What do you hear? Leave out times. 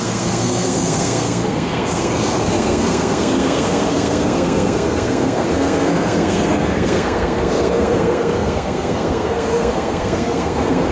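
Tokyu 8500 series electric train pulling away from an underground platform and accelerating past: traction motor whine rising slowly in pitch over the rumble of wheels on rail.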